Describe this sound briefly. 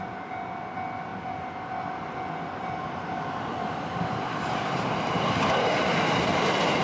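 Japanese level-crossing warning bell ringing steadily with the barriers down.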